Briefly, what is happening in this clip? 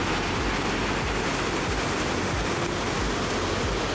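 Fast, turbulent water rushing out of a dam's canal outlet: a loud, steady rush of churning white water.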